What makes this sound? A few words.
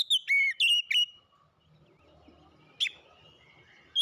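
magpie-robin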